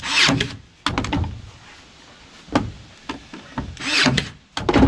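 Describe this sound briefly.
Ryobi 18V One+ AirStrike cordless brad nailer firing 18-gauge brad nails into wood.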